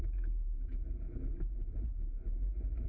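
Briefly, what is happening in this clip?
Polaris RZR side-by-side's engine running under way, its pitch rising and falling again and again as the throttle is worked over rough dirt trail, over a heavy steady low rumble.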